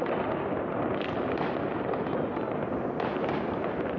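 Fireworks and firecrackers going off in many places across a city at once, heard as a dense, steady crackle of distant bangs and pops with no single burst standing out.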